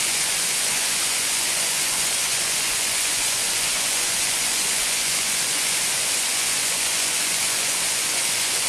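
Waterfall heard close up: a steady, even hiss of falling water, bright and high rather than deep, with no change in level.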